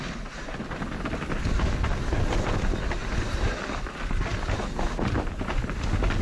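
Mountain bike riding down a dirt singletrack: tyres rolling over dirt and roots, with a quick run of rattles and clicks from the bike, and wind rumbling on the camera microphone.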